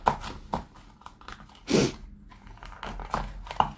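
Small cardboard gift box being handled and opened on a table: a string of short scrapes, taps and rustles, the loudest a brief rustle about two seconds in.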